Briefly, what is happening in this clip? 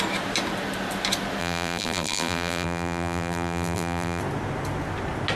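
Light metallic clicks and taps as a wrench is fitted and worked on a bicycle's bottom bracket.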